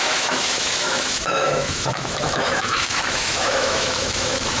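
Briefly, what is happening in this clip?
Food sizzling as it fries in hot oil, a steady hiss broken by occasional short knocks.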